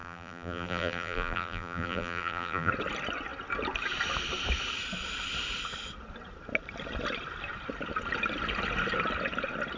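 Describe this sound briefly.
Scuba diver breathing through a regulator underwater: a hiss on each inhalation and a gurgling rush of exhaled bubbles.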